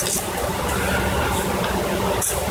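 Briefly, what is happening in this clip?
A Sharpie marker writing letters on graph paper, very faint.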